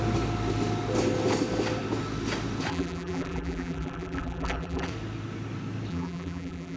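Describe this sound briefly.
Diesel commuter train passing close by: a steady engine drone with wheels clicking over rail joints, while a two-tone warning signal beeps back and forth.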